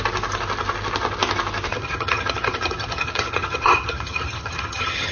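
Blonde boar shaving brush whisking shaving soap into lather in a bowl: a fast, even swishing and ticking of wet bristles against the bowl, with one sharper knock about three and a half seconds in.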